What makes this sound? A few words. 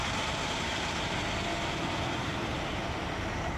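truck engine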